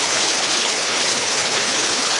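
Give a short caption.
Steady rush of a tall waterfall falling onto rocks, loud and unchanging.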